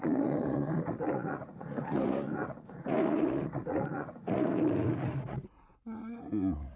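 A man's imitation of a lion's roar, done as a parody of the MGM lion logo: four long, rough roars in a row, then a shorter roar that drops steeply in pitch near the end.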